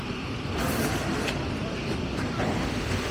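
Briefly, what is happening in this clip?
City street ambience dominated by the low rumble of passing traffic.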